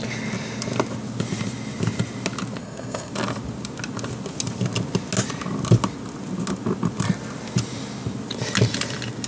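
Fingers working the plastic back case of a Garmin nüvi 1690 GPS loose from its chrome frame: scattered small clicks and scratches, with a couple of louder clicks a little past halfway.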